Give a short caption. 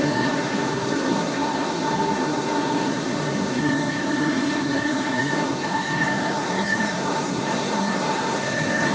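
SCM Busselato Jet Concept CNC router running, its routing spindle giving a steady high whine over a broad rushing noise.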